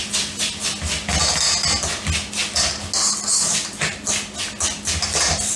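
A utensil scraping and clinking against a stainless steel mixing bowl in quick repeated strokes, stirring a gritty graham cracker crumb, sugar and melted butter crust mixture.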